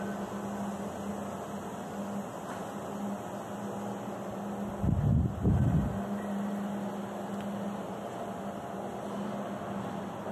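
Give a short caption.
Steady hum and rush of industrial plant machinery and ventilation.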